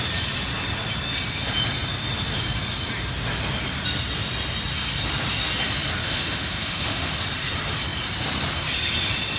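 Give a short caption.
Long CSX intermodal freight train of double-stacked container cars rolling past, a steady low rumble with high-pitched wheel squeal that comes and goes.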